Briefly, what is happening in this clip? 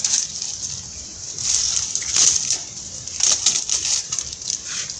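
Dry leaf litter and twigs crackling and rustling as a hand rummages through them in irregular bursts.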